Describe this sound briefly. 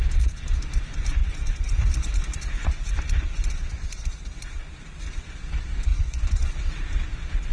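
Wind buffeting the microphone over the rattling and knocking of a vehicle coasting fast down a rough dirt track, with irregular bumps and jolts from the uneven ground.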